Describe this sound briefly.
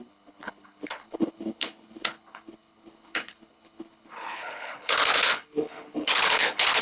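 Small magnetic balls clicking and clattering as strips of them snap onto a sheet of balls: sharp clicks, single and in quick runs, with short pauses between.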